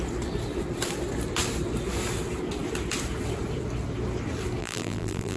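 Wild tea leaves being plucked by hand from shrubs: faint rustling of foliage with a few sharp little snaps, the clearest about one and a half, two and a half and four and a half seconds in.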